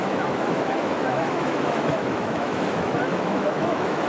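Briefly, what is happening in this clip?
Whitewater rapid rushing loudly around a raft in a narrow rock canyon, heard from aboard the raft. People on board shout a few times.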